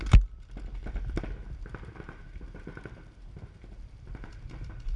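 Scattered sharp pops of paintball markers firing, over a low rumble. A heavy thump about a third of a second in is the loudest sound.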